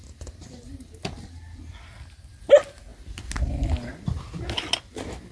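A single short, loud animal call about three seconds in, with faint knocks and rustling around it.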